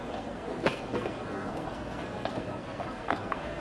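Indistinct voices murmuring, with several sharp clicks. The loudest click comes about a second in and two more near the end, as a wooden chess piece is moved on the board.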